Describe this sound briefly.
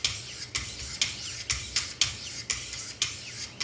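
Lapping-film paddles of a Wicked Edge guided sharpener being stroked along a steel knife edge.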